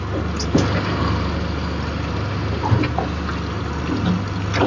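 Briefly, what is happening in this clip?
Water sloshing and trickling against the hull of a small drifting boat, over a low steady hum, with a few light knocks.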